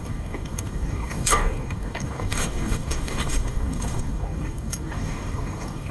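A bite into a crisp pizza crust: one sharp crunch about one and a half seconds in, then a couple of seconds of crunchy chewing.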